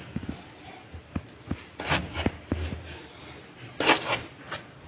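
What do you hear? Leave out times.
Metal spoon stirring dry flour and oil in a plastic bowl: soft scraping and rubbing, with scattered light clicks and taps of the spoon against the bowl and a few louder scrapes.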